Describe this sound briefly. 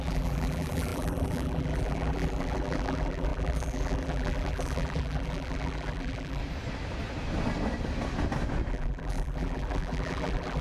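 Freight train passing close by.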